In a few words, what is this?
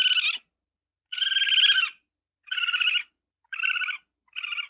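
ferret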